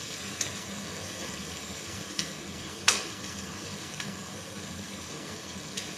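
Sliced onions and tomatoes sizzling in oil in a metal kadhai while a spatula stirs them, knocking and scraping against the pan about seven times, loudest about two and a half seconds in.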